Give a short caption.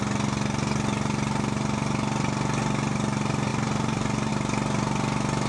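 Quarter midget race car's small single-cylinder engine running steadily, heard from inside the cockpit.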